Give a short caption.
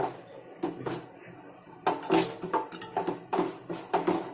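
Raw chicken pieces being mixed by hand into a wet masala marinade in a steel bowl.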